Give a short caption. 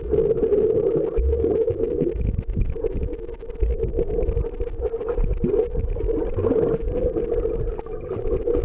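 Muffled underwater sound picked up by a submerged camera: a steady drone with irregular low rumbles and knocks from the moving water.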